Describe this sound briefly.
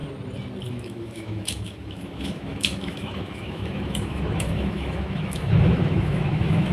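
Close-up chewing of food with a handful of sharp wet mouth clicks, together with the soft squish of fingers working through a plate of cooked rice.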